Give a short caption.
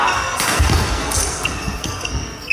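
Badminton rally: several sharp racket strikes on the shuttlecock.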